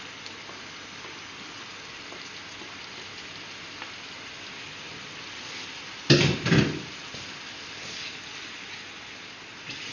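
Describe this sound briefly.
Oil sizzling gently in a frying pan over a low flame.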